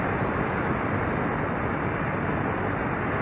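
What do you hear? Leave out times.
Electric rotary hammers chiselling into concrete, a loud continuous clatter of breaking concrete that carries on without a break.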